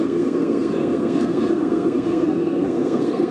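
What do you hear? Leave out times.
Gas burner of a homemade aluminum-melting foundry furnace running steadily.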